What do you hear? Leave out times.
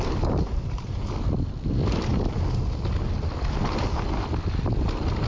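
Wind buffeting the camera microphone and tyres rolling over dirt as an electric mountain bike rides fast downhill.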